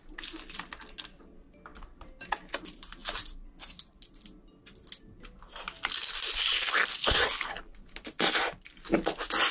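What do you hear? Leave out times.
Close-miked chewing of rice mixed with marinated raw crab: wet mouth clicks and soft crunching.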